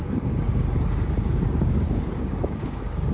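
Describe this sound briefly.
Wind buffeting the microphone in an uneven low rumble, with a vehicle's engine running underneath as it moves across a pasture.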